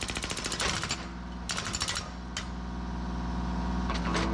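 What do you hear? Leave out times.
Hydraulic breaker hammer on a Kubota mini excavator pounding a boulder with rapid, evenly spaced blows, breaking up the rock.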